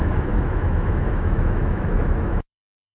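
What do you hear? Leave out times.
Steady low rumble of a container ship's bridge under way: engine and machinery noise.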